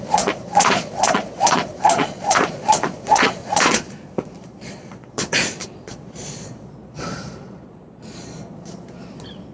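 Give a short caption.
Jump rope skipping on a wooden porch deck.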